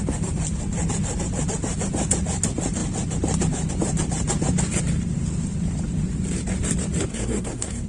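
A hand pruning saw cutting through a woody lantana stem at the base of the plant, in quick rhythmic back-and-forth strokes. The strokes pause about four and a half seconds in, and a few more follow near the end.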